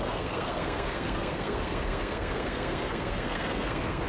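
Steady rushing noise of moving river water.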